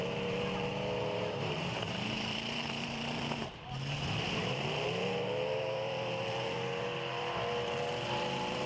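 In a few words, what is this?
car engine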